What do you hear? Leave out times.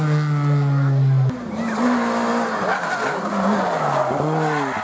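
Turbocharged four-cylinder rally car engines at full stage pace, revving up and dropping back again and again through the gears.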